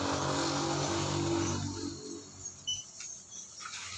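A motor vehicle's engine passes by, getting louder over the first second and then fading away about two seconds in.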